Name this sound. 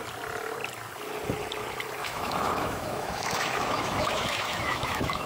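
dog rubbing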